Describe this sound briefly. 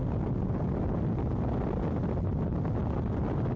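Skydiving freefall wind rushing over the camera's microphone: a loud, steady roar of noise, heaviest in the lows, swelling slightly a few times.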